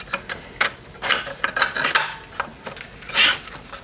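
Hard 3D-printed PLA plastic parts clicking and knocking as a snowmobile body shell is worked by hand around the chassis and transmission, with a short louder rasp of plastic rubbing a little past three seconds in.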